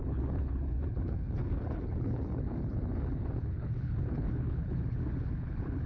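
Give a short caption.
Wind rushing steadily over the microphone of a moving motorcycle, with the Triumph Bonneville Street Twin's parallel-twin engine running underneath at a steady cruising pace.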